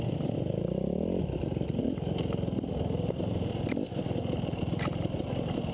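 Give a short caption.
KTM enduro dirt bike's engine running under load on a rough forest trail, its revs rising and falling with the throttle.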